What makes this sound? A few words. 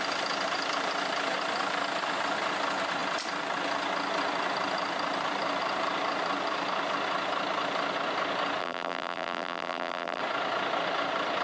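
train engine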